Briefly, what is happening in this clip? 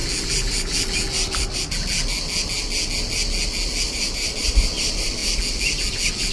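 Dense, steady chorus of cicadas, a continuous high buzzing made of very rapid pulses.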